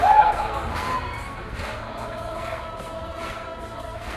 Zhenjiang St., Taipei City - occupied the Legislative Yuan
Student activism, Sit-in protest, People and students occupied the Legislative Yuan
Zhènjiāng Street, 5號3樓, 30 March